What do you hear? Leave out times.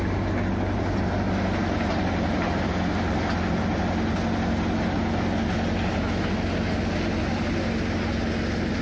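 Tractor-driven groundnut thresher running, a loud steady drone of engine and threshing machinery with a constant low hum.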